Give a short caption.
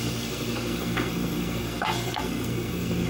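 Wooden spatula tapping and scraping against a nonstick frying pan while fried halloumi slices are lifted out.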